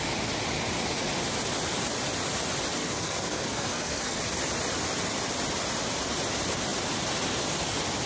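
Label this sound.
stream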